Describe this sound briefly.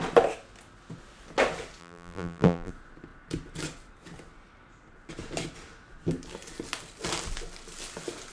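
Hands handling a cardboard trading-card box and hard plastic card cases on a table mat: a string of irregular clicks and knocks.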